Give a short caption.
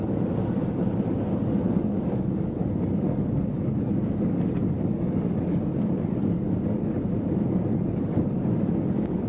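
Steady cabin noise of an Airbus A320 taxiing on the ground: the engines running at low power, with the low rumble of the airframe rolling along, heard from inside the cabin at a window seat.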